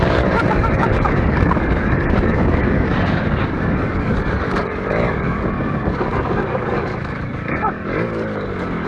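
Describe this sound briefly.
Suzuki Shogun motorcycle engine running as it is ridden over a rough dirt track, its pitch rising and falling with the throttle.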